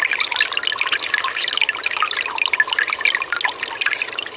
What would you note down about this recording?
close-up recording of little streamlet